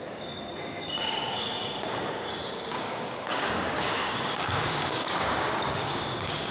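Badminton rally: sharp racket hits on the shuttlecock, roughly one a second from about halfway, with short high squeaks of court shoes on the wooden floor.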